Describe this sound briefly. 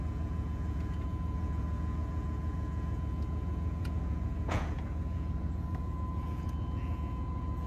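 Old GM pickup plow truck's engine idling steadily, heard from inside the cab, with a thin steady high-pitched whine over the low rumble.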